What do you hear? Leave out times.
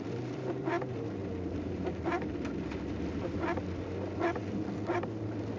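Inside a Suzuki Swift's cabin driving in heavy rain: steady engine and tyre hum.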